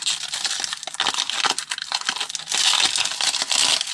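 Foil wrapper of a Pokémon TCG booster pack crinkling and tearing as it is opened by hand.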